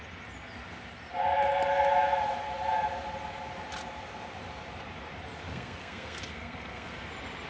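A steam locomotive's whistle sounds a steady blast of several pitches at once for just over a second, beginning about a second in, with a brief second toot just after. The approaching train then runs on with a steady low rumble.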